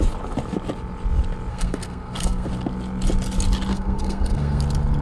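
Fishing tackle being handled in a soft tackle bag: rustling and a scatter of small sharp clicks as gear is rummaged and pulled out, over a steady low hum and rumble.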